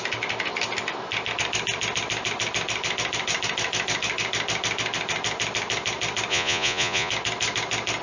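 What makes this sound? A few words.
computer keyboard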